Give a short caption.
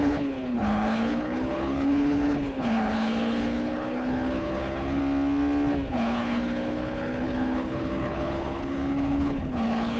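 Honda K20 four-cylinder on individual throttle bodies, heard from inside the DC2 Integra Type R's cabin under hard acceleration, with loud intake noise.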